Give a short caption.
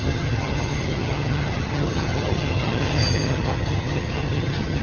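A Florida East Coast Railway intermodal freight train's double-stack well cars rolling past at close range: a loud, steady rumble of steel wheels on rail.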